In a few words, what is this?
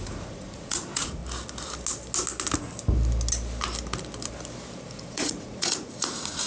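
plastic wrap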